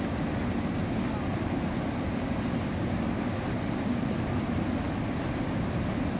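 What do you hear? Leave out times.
Water spilling over a low concrete dam and rushing down through whitewater rapids, a loud, steady, unbroken rush.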